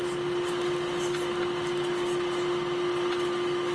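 Steady cabin noise inside an Airbus A321 taxiing on idle engines: a constant hum and hiss with one strong, steady tone.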